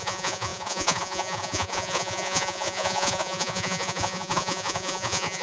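Wire whisk beating egg yolks and lemon juice in a stainless steel bowl: a fast, steady clatter of the wires against the metal as air is whipped into the yolks.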